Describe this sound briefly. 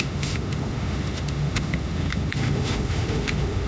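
Small gear being handled: scattered light clicks, clinks and short rustles.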